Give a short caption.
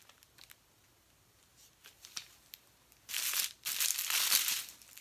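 Small plastic bags of diamond painting drills crinkling as they are handled.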